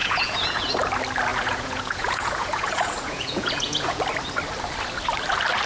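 Light natural water sounds among reeds: small irregular splashes, drips and ticks, with no steady rhythm.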